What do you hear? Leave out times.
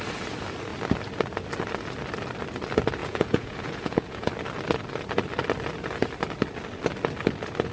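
Noodles frying in a pan on a gas canister camp stove: a steady sizzle full of crackling pops.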